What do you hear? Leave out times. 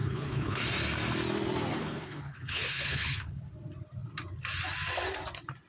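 Cordless drill-driver turning screws in a fan's plastic control-board housing, running in three short bursts, each with a whine that rises and falls, with small clicks between bursts.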